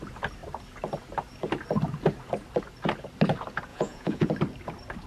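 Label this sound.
boat hull water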